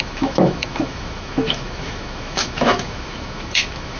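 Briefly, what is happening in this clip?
Light knocks and clicks of small objects being handled on a wooden bench.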